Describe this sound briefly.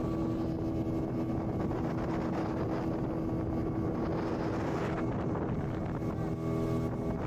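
Motorboat engine running steadily under way, with wind noise on the microphone.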